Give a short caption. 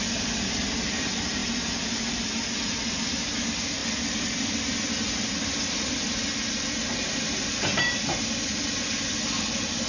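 Narrow-gauge steam locomotive letting off steam.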